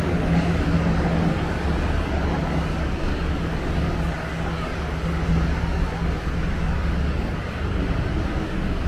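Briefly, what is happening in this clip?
City road traffic with heavy vehicle engines running close by: a steady low rumble and engine hum.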